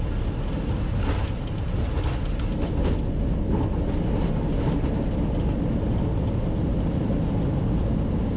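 Steady loud rumble on the flight deck of a Boeing 737-800 rolling out on the runway after landing, with a couple of brief clicks about one and two and a half seconds in.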